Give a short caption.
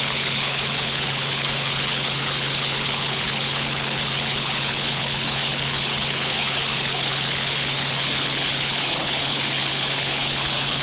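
Helicopter in flight heard from inside the cabin: a loud, steady drone of engine and rotor with a constant low hum beneath it.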